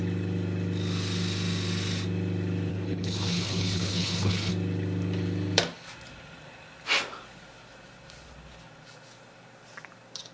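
AVE-052-4MU3 capacitor-run induction motor of a bench buffing machine humming steadily, with three spells of rubbing as a steel wood-carving cutter is pressed against the paste-charged polishing wheel. Just before halfway a switch clicks and the hum cuts off; a thump follows about a second later, then a few faint small clicks.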